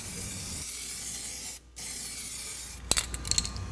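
Aerosol can of Medallion Rubberseal RS-512 weld-through primer spraying, a faint steady hiss broken by a brief gap partway through. A few light clicks and knocks near the end.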